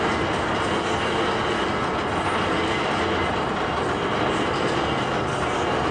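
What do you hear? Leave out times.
Train cars rolling past steadily on the rails.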